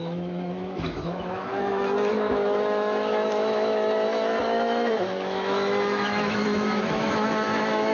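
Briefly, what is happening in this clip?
Rally car engine revving hard along a gravel stage.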